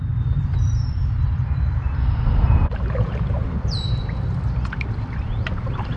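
Canoe drifting on a river, water trickling and lapping around the hull with a few faint knocks and drips over a steady low rumble. Short, sharp high chirps falling in pitch come in about four seconds in and again at the very end.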